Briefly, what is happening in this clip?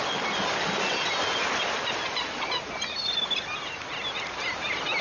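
A flock of birds calling in many short, scattered chirps over a steady rushing background noise.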